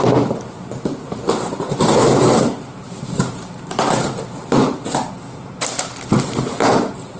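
Cardboard shipping box being opened with scissors: packing tape cut and ripped, and the cardboard flaps scraped and pulled open. It comes as a string of rasps, rips and knocks, with one longer rip about two seconds in.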